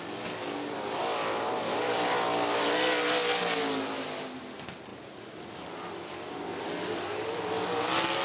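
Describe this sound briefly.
Several 410 sprint cars' methanol-burning V8 engines racing on a dirt oval, the engine pitch rising and falling as they accelerate down the straights and back off into the turns.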